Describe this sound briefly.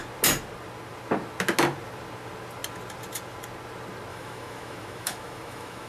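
Small steel punch clicking and tapping against the die-cast metal baseplate of a toy van, working the drilled-out rivet loose to separate the base from the body. About eight or nine irregular sharp metal clicks.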